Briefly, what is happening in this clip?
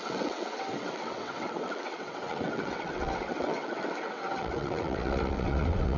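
TEM18DM diesel shunting locomotive rolling slowly past, its wheels clicking over the track.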